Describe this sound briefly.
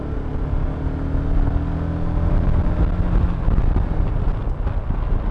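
Honda CBR125R's small single-cylinder engine heard from the rider's position under heavy wind noise on the camera microphone.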